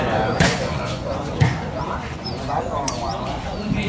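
A volleyball struck by hand twice, about a second apart, two sharp hits in a rally, with onlookers' voices chattering in the background.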